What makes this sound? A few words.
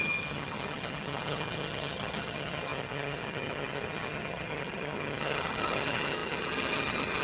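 reversing alarm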